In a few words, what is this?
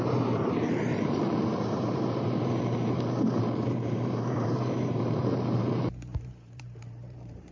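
gas torch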